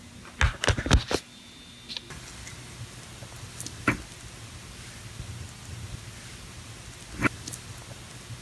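Plastic rice paddle chopping and mixing cooked rice in a rice cooker's inner pot: three or four sharp knocks in quick succession about half a second in, then faint soft taps and scrapes.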